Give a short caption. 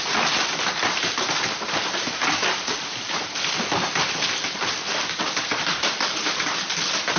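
Heavy rain mixed with small hailstones pelting stone paving tiles: a dense, steady hiss of rain shot through with many sharp ticks of individual strikes.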